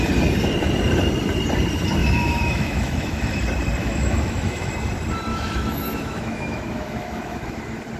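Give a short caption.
A New York City subway train running along an elevated steel track structure.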